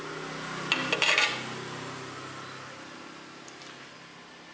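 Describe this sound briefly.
A metal snake hook clattering against a glass aquarium.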